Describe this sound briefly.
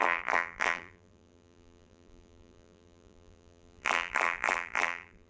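Hand clapping in short rhythm patterns for an echo exercise.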